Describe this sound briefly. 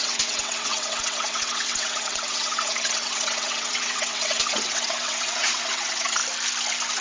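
Water in a reef aquarium trickling and splashing steadily, with a steady low hum underneath.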